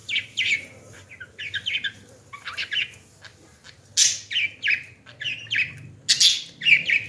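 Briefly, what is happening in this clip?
Budgerigars chirping.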